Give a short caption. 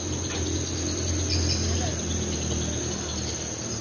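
Insects chirring in a steady, high, even drone, with a low hum underneath.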